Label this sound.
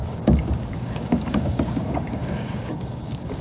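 kayak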